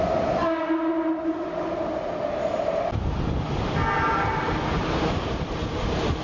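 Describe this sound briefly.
Train horns sounding long, held notes, at times two notes at once, as trains enter an underground station.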